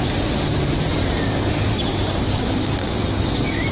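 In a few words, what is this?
bird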